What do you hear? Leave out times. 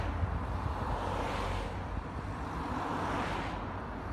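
Race support cars passing close by one after another, the engine and tyre noise of each rising and fading.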